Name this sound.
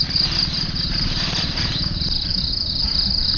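insect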